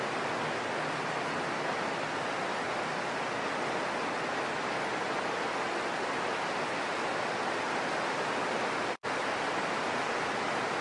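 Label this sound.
rain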